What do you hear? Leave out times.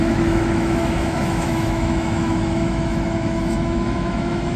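Engine cooling fan of an articulated Mercedes-Benz Conecto bus howling with a steady multi-tone whine over the engine's rumble, fading as the bus drives away. The fan is running hard all the time, which the owner puts down to a cooling-system problem.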